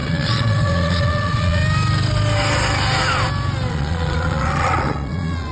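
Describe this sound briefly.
Electric RC speed-run car driving back across asphalt at low speed: its motor whine rises and falls in pitch over a low rumble from the tyres.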